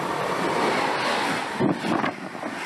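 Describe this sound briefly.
Electric train passing close by on the main line: a steady rumble with a motor whine that rises in pitch.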